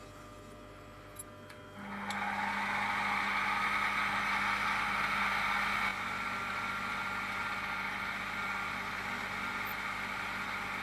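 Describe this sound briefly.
Mini mill's spindle motor running steadily while a twist drill bores into a small brass part.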